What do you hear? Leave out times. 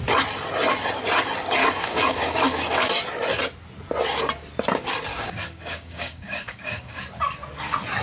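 Metal spoon stirring and scraping around an aluminium pot of thick, bubbling brown sauce.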